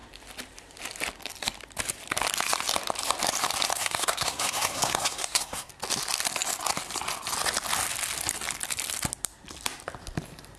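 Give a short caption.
Yellow padded mailer envelope being torn open and crumpled by hand.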